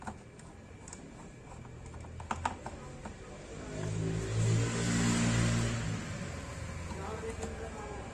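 A few small sharp clicks of a screwdriver and metal screws against the projector's parts, two of them close together. Then a louder low hum rises and fades over about two seconds.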